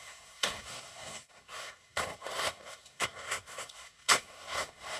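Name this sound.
shovel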